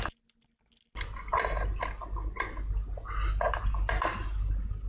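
Small sharp clicks and taps of an iPhone 13 display being handled and its flex connector pressed onto the logic board, the loudest about four seconds in. A low steady hum sits underneath.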